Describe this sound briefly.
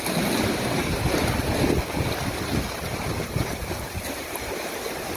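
Small sea waves washing and lapping among shoreline rocks, rising and falling in slow surges.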